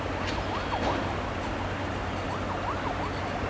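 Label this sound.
traffic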